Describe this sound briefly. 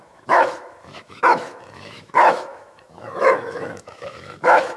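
Doberman Pinscher barking repeatedly.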